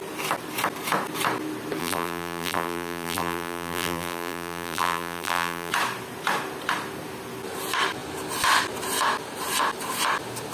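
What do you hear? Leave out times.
Chef's knife chopping carrot and potato on a wooden cutting board.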